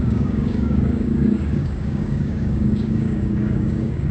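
A steady low rumble from a motor or passing vehicle, fading out about four seconds in.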